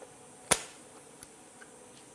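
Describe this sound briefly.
Hard clicks and knocks of parts being handled on a router table.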